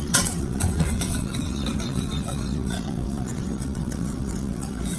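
A wire whisk stirring hot chocolate in a stainless steel saucepan: faint scraping and light ticks of the metal whisk against the pan, over a steady low hum.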